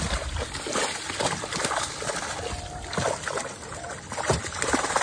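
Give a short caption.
Water splashing and pouring as a cast net full of mullet is hauled up against a boat's side, the netted fish thrashing at the surface in irregular splashes.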